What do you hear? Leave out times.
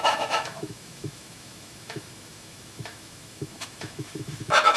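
Metal spatula scraping across a hot plate as it is slid under a soufflé pancake.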